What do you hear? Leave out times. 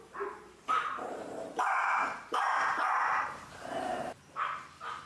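Chihuahuas yapping.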